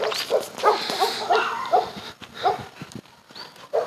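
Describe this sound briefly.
A dog barking.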